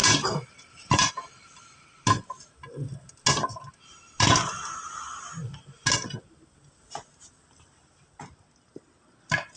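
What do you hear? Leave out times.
Popcorn kernels popping in a pan under a glass lid.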